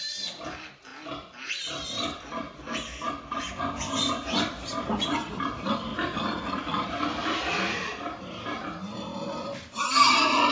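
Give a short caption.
Newborn piglet squealing and screaming while it is caught and held for its iron injection.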